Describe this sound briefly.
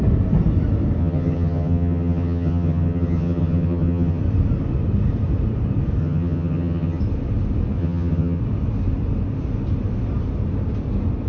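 Electric commuter train heard from inside the passenger car: a steady low rumble of running gear and track, with a faint motor whine falling in pitch and the overall sound easing off as the train slows into a station.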